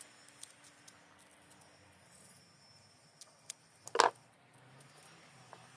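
Scissors snipping feather vanes for arrow fletching: a few light, sharp clicks, then a single much louder clack about four seconds in. Near the end a louder steady background noise with a constant high hum sets in.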